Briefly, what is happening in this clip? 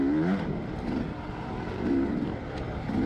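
Dirt bike engine, heard close from the bike itself, revving up and down again and again as the throttle is opened and closed through the trail's turns.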